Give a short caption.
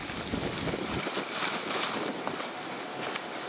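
Snowblades sliding and scraping over packed snow, with wind buffeting the microphone.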